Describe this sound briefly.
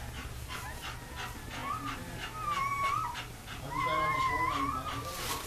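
Newborn Kuvasz puppies squeaking and whimpering while they nurse: many short, high, wavering cries, one after another, over a steady low hum.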